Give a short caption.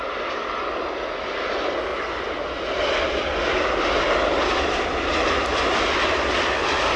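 Airbus A320 jet engines as the airliner touches down and rolls out along the runway.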